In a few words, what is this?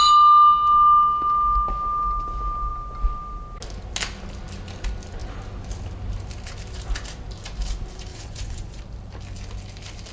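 metal object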